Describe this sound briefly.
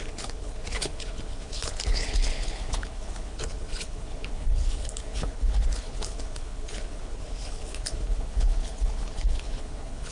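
Trading cards being handled and sorted by hand: scattered soft flicks, slides and clicks of card stock.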